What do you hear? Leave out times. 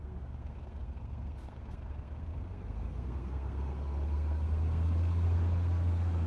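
New Flyer XN40 natural-gas transit bus pulling away and accelerating.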